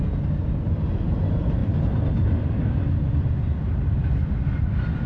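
Steady low rumble of a running vehicle engine, with even loudness and no sharp events.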